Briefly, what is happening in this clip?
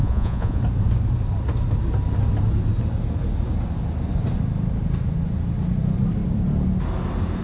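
Road traffic with a vehicle engine running close by: a steady low rumble, with a few light clicks and clinks over it.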